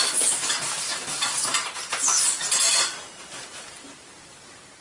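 A cat rustling and scratching at toilet paper, irregular scrapes and crinkles with a loud burst about three seconds in, then fading away.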